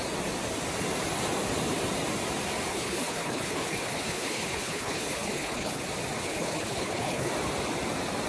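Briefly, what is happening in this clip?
Small ocean waves breaking and washing up onto a sandy beach: a steady rush of surf that swells and eases gently.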